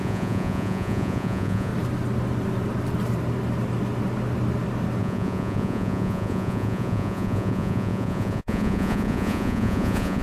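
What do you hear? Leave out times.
Haier window air conditioner running on maximum cool with its duct boost fan switched off: a steady hum.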